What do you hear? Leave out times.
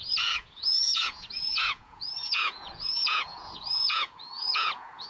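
Raptor nestlings in the nest giving food-begging calls while an adult feeds them.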